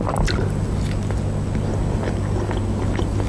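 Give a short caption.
Close-miked chewing of grilled chicken, with a few short sharp clicks scattered through.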